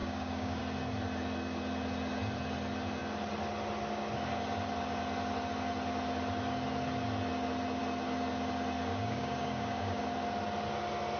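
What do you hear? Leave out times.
CNC milling machine cutting a metal part with an end mill under flood coolant.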